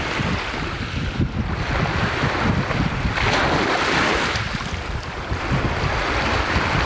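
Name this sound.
surf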